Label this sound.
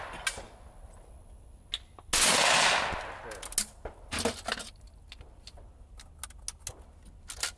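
shotgun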